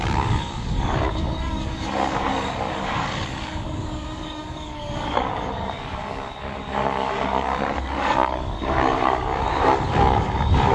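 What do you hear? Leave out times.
Electric Align T-Rex 700 RC helicopter stretched to 800 size, with a 490kv motor.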